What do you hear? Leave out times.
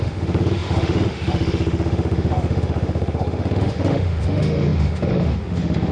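Single-cylinder Suzuki Moto 450 supermono race bike engine running steadily.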